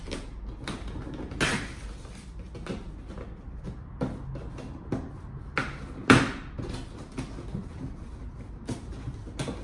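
A stiff cardboard soundbar box being worked open by hand: a string of short scrapes and knocks of cardboard, the loudest about six seconds in.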